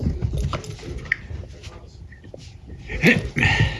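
A small dog making short vocal sounds while playing, with small scattered noises early on and two louder short sounds near the end.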